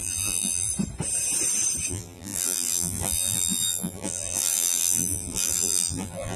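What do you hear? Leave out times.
Passenger train of KAI K3 economy coaches passing close by, its wheels clattering on the track under a loud hiss.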